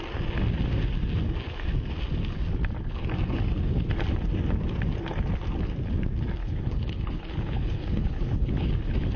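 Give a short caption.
Mountain bike riding a rough dirt trail: wind buffeting the microphone, with many small clicks and rattles from the tyres and bike over the rough ground.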